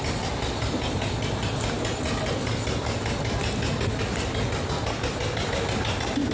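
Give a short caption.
Small engine idling with a rapid, even putter.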